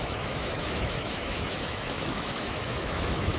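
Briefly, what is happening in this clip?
Heavy typhoon rain and wind as a loud, steady rushing noise.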